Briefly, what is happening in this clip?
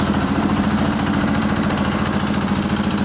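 Mini palm-oil screw press running, its drive motor and pressing screw making a loud, steady mechanical noise.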